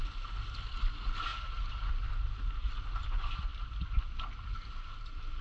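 Twin Honda outboard motors running steadily on a small fishing boat, a low rumble with a thin steady whine, over wind and water against the hull. A few faint knocks come through.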